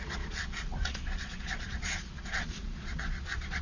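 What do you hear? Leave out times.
Black marker pen scratching across paper in many short, quick strokes as a word is handwritten.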